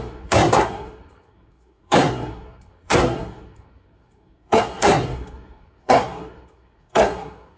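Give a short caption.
Century Arms VSKA, a semi-automatic AK-pattern rifle in 7.62x39mm, firing about two dozen shots at an uneven pace, some single and some in quick pairs. Each shot has an echoing tail from the indoor range.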